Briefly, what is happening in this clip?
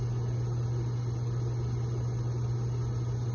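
Oil-burner motor of a vintage diesel furnace running steadily with a constant low hum, turning the fuel pump while the line is being bled. The pump is not drawing any fuel, so the burner runs without lighting.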